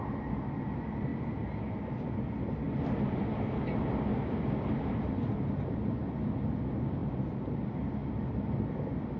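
W7 series Shinkansen running at speed, heard inside the passenger cabin: a steady rumble of wheels and rushing air, with a faint steady whine over it.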